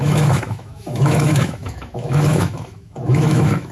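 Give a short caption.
Electrolux LB12Q top-loading washing machine agitating bath towels in soapy water.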